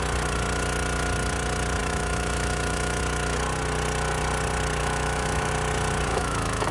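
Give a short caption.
Countyline 25-ton log splitter's small gas engine running steadily.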